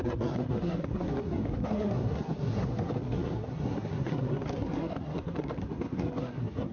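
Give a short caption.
Strong wind buffeting the microphone in gusts, a heavy low rumble, with rough surf washing over rocks beneath it.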